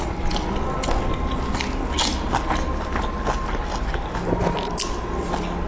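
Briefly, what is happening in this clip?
Close-up biting and chewing of dumplings, with many short, wet mouth clicks scattered throughout over a faint steady hum.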